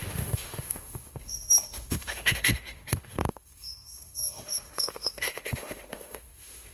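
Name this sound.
dog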